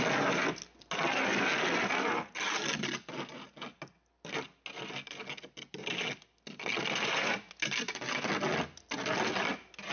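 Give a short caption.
Steel margin trowel scraping excess mortar off the faces and joints of thin brick, in a long run of quick, uneven scraping strokes with short pauses between them.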